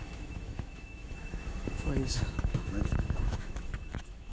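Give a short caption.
Passengers' voices talking inside a crowded train carriage, with scattered knocks and clatter as people move along the aisle, over a steady low rumble and a thin steady high tone.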